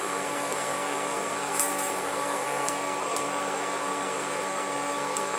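Induction cooktop running: a steady whirr of its cooling fan with a steady electrical whine on top. A few faint light clicks of the spatula stirring in the pan, the first about one and a half seconds in.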